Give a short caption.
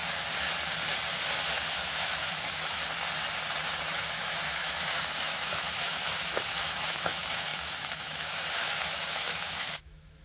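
Kimchi fried rice with pork belly sizzling in a hot pan while a spatula stirs and turns it, with occasional clicks of the spatula against the pan.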